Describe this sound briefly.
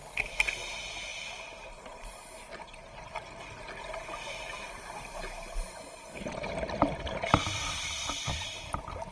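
Scuba diver breathing through a regulator underwater: hissing inhalations alternate with rushes of exhaled bubbles. The bubble rushes.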